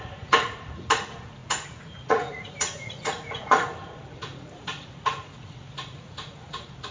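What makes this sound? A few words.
knocking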